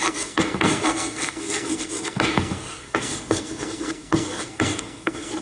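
Chalk writing on a blackboard: an irregular run of short scratching strokes and sharp taps as letters are written.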